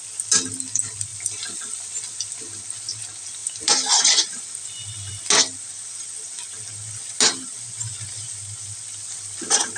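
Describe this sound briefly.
Perforated metal slotted spoon scraping and clinking against an iron kadhai as pakoras are turned in hot oil, over a faint sizzle of deep frying.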